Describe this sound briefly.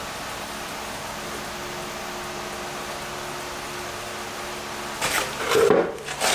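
A steady low hum of room or machine noise with a few faint steady tones.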